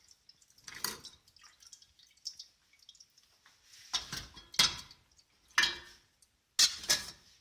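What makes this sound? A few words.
kitchen tap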